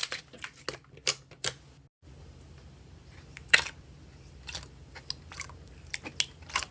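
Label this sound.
slime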